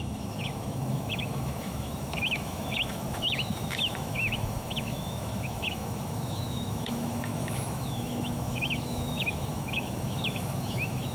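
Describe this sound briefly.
Small birds chirping in short, high calls throughout, over a faint steady low hum, with a few sharp clicks scattered through.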